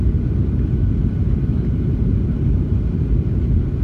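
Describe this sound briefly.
Jet airliner cabin noise heard from a window seat: the turbofan engines and rushing air make a steady low rumble, with a faint steady whine above it.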